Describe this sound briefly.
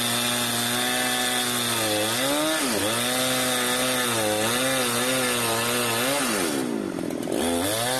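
Large two-stroke chainsaw cutting through the limbs of a felled teak tree, its engine note sagging and climbing back over and over as it works through the wood.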